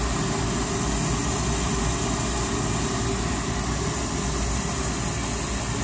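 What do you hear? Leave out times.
1992 ICP 90% gas furnace running with its burners lit and a newly fitted inducer motor drawing: a steady rushing hum. With the restrictor plate in and the pressure switch pulled in, the furnace is firing normally.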